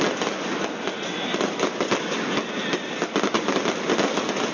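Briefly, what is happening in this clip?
Fireworks display going off without a break.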